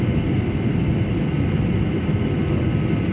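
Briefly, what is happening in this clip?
Steady cabin noise of a jet airliner taxiing: the even rumble of the engines at idle, with a faint steady whine over it.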